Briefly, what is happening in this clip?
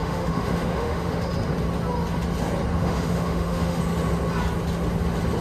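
Train running on rails.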